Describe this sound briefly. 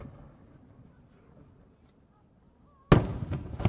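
Aerial firework shells bursting overhead.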